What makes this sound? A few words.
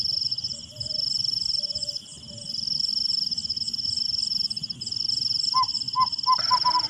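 insects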